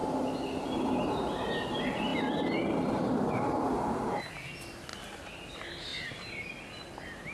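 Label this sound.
birds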